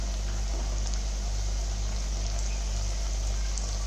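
Corn pakoras deep-frying in hot oil: a steady sizzle with faint small crackles. A low steady hum runs underneath.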